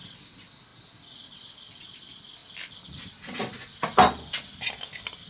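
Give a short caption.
Insects chirring steadily and high-pitched.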